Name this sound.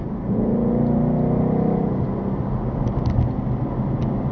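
car engine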